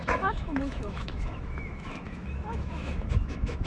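Two large dogs on chain leashes walking on paving: light chain clinks and shuffling, with faint voices in the background, and a sharp knock near the end as a dog's head bumps the camera.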